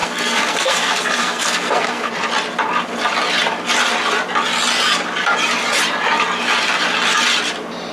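A utensil stirring raw rice into broth and water in a metal baking pan, scraping and clinking against the pan; the stirring stops about eight seconds in.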